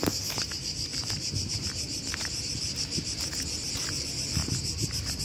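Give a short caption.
Steady high-pitched shrilling of a chorus of insects in the trees, pulsing rapidly without a break. Underneath are a low rumble and a few soft clicks.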